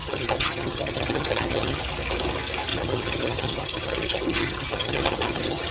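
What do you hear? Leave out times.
Bathtub spout running steadily, its stream splashing into shallow water in the tub as it fills.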